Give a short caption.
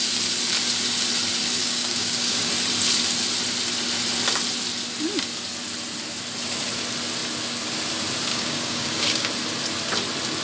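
Salted squid pieces sizzling steadily in hot oil in a stainless steel wok, freshly added to the hot oil, with a few sharp pops from spattering oil. A faint steady low hum sits underneath.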